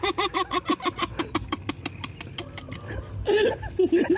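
A dog making a fast run of short, pitched vocal calls, about seven a second, for nearly three seconds while being stroked on the head, then a few longer wavering calls near the end.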